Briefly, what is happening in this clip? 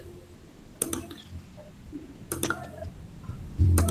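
Computer mouse clicking a handful of times, some clicks in quick pairs, while presentation slides are paged through, over a low steady hum.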